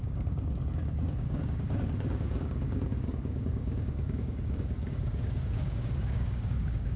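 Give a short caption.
Touring motorcycles and a trike rolling slowly past at low revs, with a steady low engine rumble.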